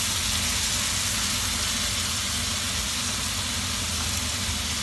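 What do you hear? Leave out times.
Chicken, chicken hearts and cabbage frying in an oiled skillet: a steady sizzle over a low hum.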